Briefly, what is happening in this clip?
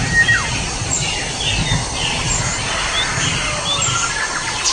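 Wild forest birds chirping and calling, with short high chirps scattered throughout.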